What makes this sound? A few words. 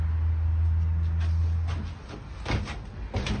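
motor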